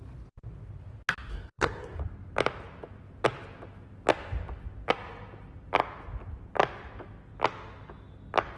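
Round silicone pop-it fidget toy being pressed one bubble at a time: a steady series of sharp pops, about one a second, each with a short ringing tail.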